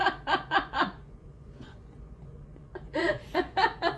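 A woman laughing in two bouts of short, rhythmic 'ha-ha' pulses, about four a second, with a pause between them.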